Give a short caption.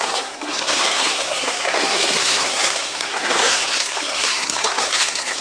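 Steady hiss of water.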